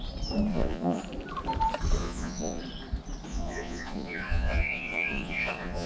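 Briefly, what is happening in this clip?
Tui singing.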